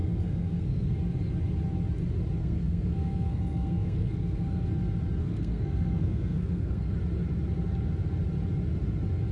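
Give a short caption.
Airliner turbofan engines spooling up to takeoff thrust during the takeoff roll, heard from inside the cabin.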